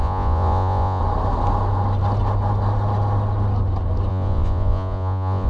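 Ural logging truck's diesel engine running steadily while the truck drives: an unbroken low drone.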